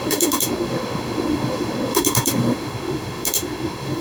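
Computer keyboard keys tapped in short clusters of clicks: a group of about four near the start, another four about two seconds in, then two pairs near the end.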